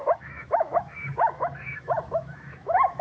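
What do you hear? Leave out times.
Zebras calling.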